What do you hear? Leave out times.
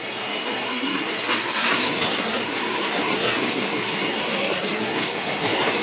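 JR Freight EF65 electric locomotive and its container wagons passing close by at speed, a steady loud rumble with clickety-clack of wheels over rail joints.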